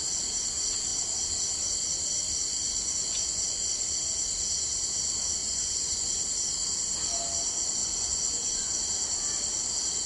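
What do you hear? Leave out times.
Steady chorus of insects, a high pulsing trill that does not let up.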